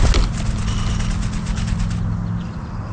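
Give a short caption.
Birds at a feeder close to the microphone.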